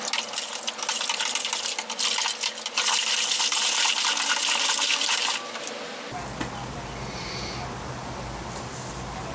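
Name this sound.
water splashing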